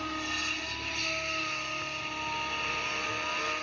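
Case hydraulic excavator working under load, its diesel engine running with a steady hydraulic whine as the full bucket is lifted and swung over a dump truck. A few sliding tones come in about three seconds in.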